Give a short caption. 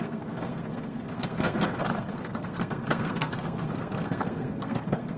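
Manual pallet jack rolling across a concrete floor under load, its wheels rumbling with scattered rattles and clicks.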